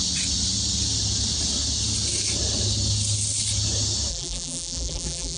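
Soft scratchy rasps of a thumb rubbing dirt off a freshly dug chipped-stone knife blade, several short strokes with the longest about three and a half seconds in, over a steady high background hiss.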